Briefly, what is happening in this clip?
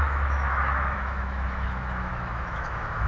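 Outdoor ambience of a low steady rumble.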